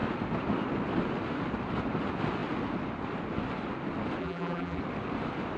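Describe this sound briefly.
Steady low rumble of wind blowing across the microphone, wavering in loudness without a break.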